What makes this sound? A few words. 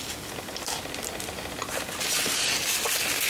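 napkin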